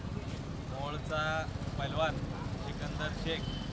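Men's voices talking at close range over a steady low rumble of street noise.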